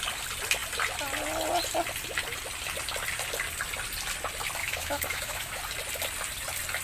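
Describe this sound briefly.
Steady rain falling, a dense patter of drops with water trickling and splashing.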